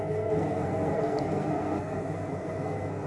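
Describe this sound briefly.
Silvercrest Monsieur Cuisine Connect food processor running at speed 3 with its butterfly whisk, whipping eggs and sugar while heating them to 80 °C: a steady motor hum.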